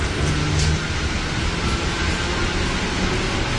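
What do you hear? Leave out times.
Ride noise inside a Vagónka Tatra ČD Class 475 electric multiple unit on the move: a steady low rumble from the wheels and running gear.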